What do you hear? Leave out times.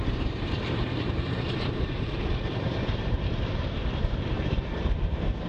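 Canadian Pacific diesel freight locomotives running as an intermodal freight train approaches, a deep steady rumble.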